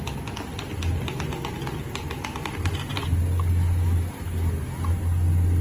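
A quick run of light, sharp clicks for about three seconds, then a low hum that comes in surges and is loudest near the end.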